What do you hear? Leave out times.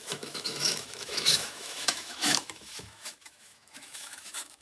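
Cardboard mailer box being torn open and unfolded by hand: irregular ripping, rubbing and scraping of cardboard.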